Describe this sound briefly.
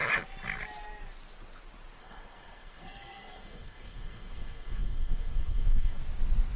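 A horse left alone in its field whinnying.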